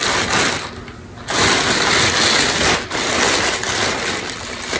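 Thin plastic shopping bag crinkling and rustling as hands rummage in it and pull clothes out, in two spells: a short one at the start, then a longer one from about one and a half seconds in.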